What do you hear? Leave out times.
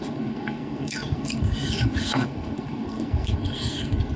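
Close-up eating sounds of crispy fried fish and rice eaten by hand: chewing with many scattered sharp crunches and mouth clicks, and a few louder ones later on, over a steady low hum.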